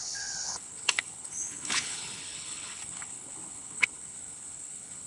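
Steady high-pitched buzzing of insects, its pitch stepping up slightly just under half a second in, with a few sharp clicks scattered through, the loudest about three and a half seconds in.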